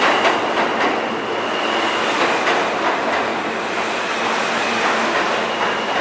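Subway train running past a platform, wheels clicking over the rail joints under a steady rushing noise, with a thin steady high whine that fades about halfway through and comes back near the end.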